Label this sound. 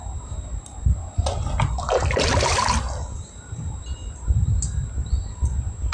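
fish splashing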